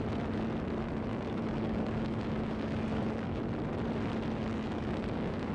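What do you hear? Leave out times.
Drone motors and propellers whirring steadily, heard through the drone's own camera, with wind noise on the microphone.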